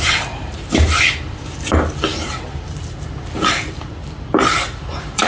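Kitchen knife cutting raw beef into stew-meat cubes on a cutting board: about seven cuts, roughly one a second, each a short slice ending in a knock of the blade on the board, the sharpest about two seconds in and near the end.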